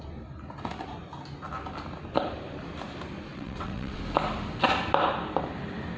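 Hard plastic clicks and knocks as a stand fan's plastic blade hub is handled and pushed onto the motor shaft. Sharp single taps come now and then, with a quick cluster of them about four and a half seconds in.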